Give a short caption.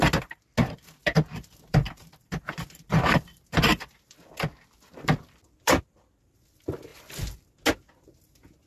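Digging into earth with a pick: a few longer scraping, crumbling passes first.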